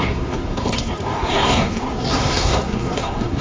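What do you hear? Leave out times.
A person eating: chewing, with frequent irregular clicks and taps of chopsticks against a glass rice bowl.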